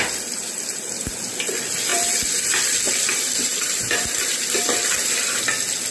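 Chopped ginger, dried red chillies and whole cumin sizzling in hot mustard oil in a pressure cooker, stirred with a metal spatula that clicks and scrapes against the pot now and then.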